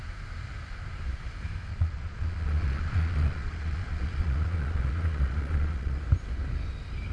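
Wind noise on the microphone, a steady low rumble, with two sharp knocks, about one and a half seconds in and near the end.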